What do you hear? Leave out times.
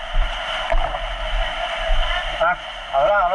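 Muffled, indistinct voices over a steady hiss, with low knocks and bumps throughout.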